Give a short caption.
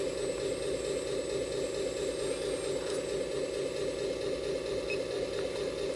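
Small electric motor and pump of an RC model excavator running with a steady, even hum while the machine digs.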